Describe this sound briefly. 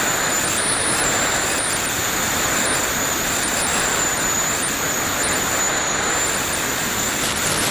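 Wind rushing over a Parkzone Radian RC glider's onboard camera in flight: a steady loud hiss with a constant high-pitched whine.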